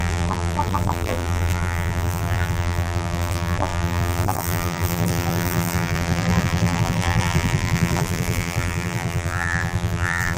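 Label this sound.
chicken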